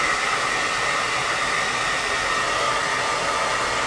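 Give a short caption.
Handheld hair dryer blowing steadily, a rush of air with a high whine, while curly hair is dried.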